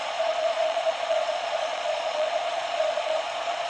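Weak Morse code (CW) signal on the 30 m amateur band, received on a WBR (Wheatstone Bridge) regenerative receiver: a mid-pitched tone keyed in dots and dashes, barely above a steady hiss of band noise.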